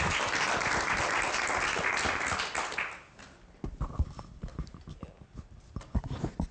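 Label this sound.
applause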